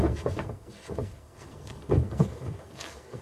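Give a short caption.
Irregular rustles and thumps of someone moving about on foot and handling gear.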